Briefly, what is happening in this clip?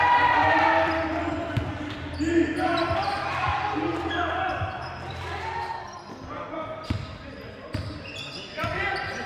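Basketballs bouncing on a hardwood gym floor, with voices echoing through the large hall.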